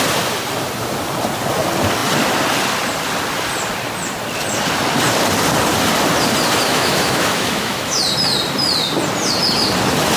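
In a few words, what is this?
ocean waves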